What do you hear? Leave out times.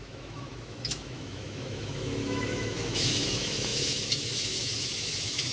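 Minced garlic sizzling in hot cooking oil in a steel wok.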